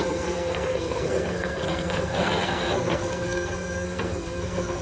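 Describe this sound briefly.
Budget 'Sweepin' Robot' robot vacuum running as it sweeps a tiled floor: a steady motor hum from its fan and brushes.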